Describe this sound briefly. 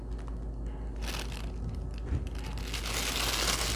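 Clear plastic bag crinkling as slices of prosciutto are pulled out of it.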